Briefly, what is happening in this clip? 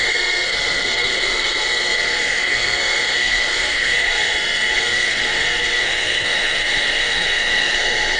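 DeWalt electric buffer running steadily with a high-pitched whine as its pad polishes an aluminum pontoon tube.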